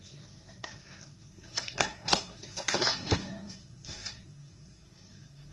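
Tarot cards being handled: a card drawn from the deck and laid down, giving a quick flurry of sharp snaps and taps about one and a half to four seconds in.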